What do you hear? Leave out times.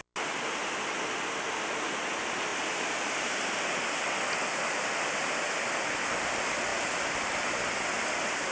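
Two-tiered mountain waterfall rushing steadily over rock.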